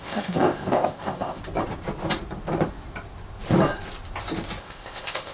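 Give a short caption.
A series of irregular knocks and clatters of hard objects being handled and set down.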